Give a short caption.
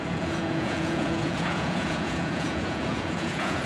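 Mixed freight train of tank cars, autoracks and covered hoppers rolling past close by: a steady rumble of steel wheels on rail, with repeated clicks as the wheel trucks cross rail joints.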